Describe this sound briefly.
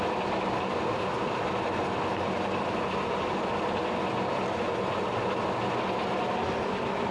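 Bridgeport Series II heavy-duty vertical mill running under power: a steady, unbroken whir from its motor and drive, with a faint steady whine.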